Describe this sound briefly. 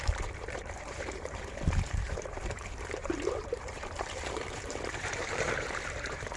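Water trickling and pouring in a steady stream into a cane basket of small puti fish, with a couple of dull knocks.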